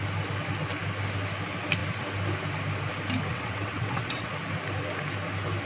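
Besan-battered bread pakora deep-frying in hot oil in a kadhai: a steady sizzle with a low hum underneath and a few sharp clicks, lightly browned and nearly done.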